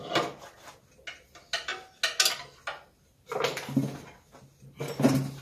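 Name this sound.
wrench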